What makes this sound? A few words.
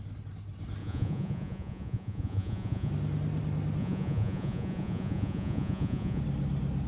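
truck engine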